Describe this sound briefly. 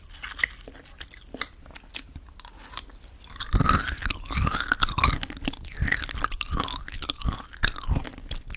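Close-miked chewing and crunching of crunchy homemade granola mixed into thick yogurt, with a wooden spoon scraping and scooping in a small glass.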